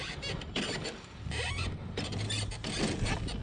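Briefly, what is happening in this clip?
RXF 150 pit bike engine running unevenly.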